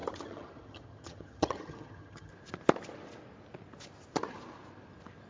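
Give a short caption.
Tennis rally.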